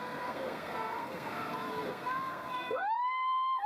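Whitewater rushing through a river rapid, with high-pitched voices calling over it. About three seconds in the river noise cuts out abruptly and a loud siren-like tone takes over, rising, holding with a brief dip, then falling away.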